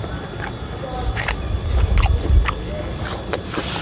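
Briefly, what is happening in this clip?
Chewing and mouth sounds of a man eating rice and chicken curry by hand: scattered small wet clicks and smacks.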